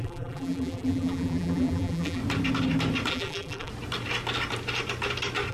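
Dry cat treats clicking and rattling inside a plastic Catit Senses 2.0 Food Tree slow feeder as a cat noses and paws at them, a quick run of sharp clicks starting about two seconds in.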